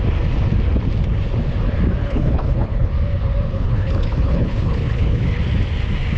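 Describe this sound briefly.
Steady wind rushing over an action camera's microphone while a mountain bike is ridden hard over rough grass and dirt, with tyre noise and frequent knocks and rattles from the bike.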